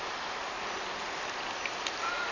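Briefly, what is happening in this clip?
Shallow river running over rock ledges: a steady rush of flowing water.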